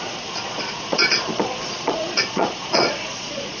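Ceramic mugs being handled and set down on a hard countertop, giving a run of short clinks and knocks in the second half, the loudest near the end.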